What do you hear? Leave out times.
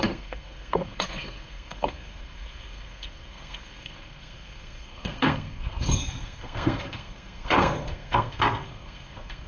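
Scattered clicks and knocks of metal against metal as hands work at the hinge edge of a Caterpillar 320GC excavator's steel side door and panels.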